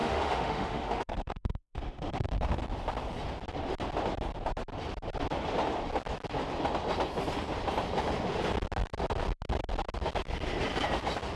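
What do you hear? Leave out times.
A mixed freight train of boxcars, tank cars and autoracks rolling past: the steady, loud noise of steel wheels running over the rails as car after car goes by.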